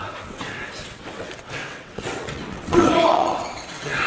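A heavy thud about three seconds in, typical of a wrestler's body hitting the ring canvas, with a voice shouting right after it and low voices around it in a large hall.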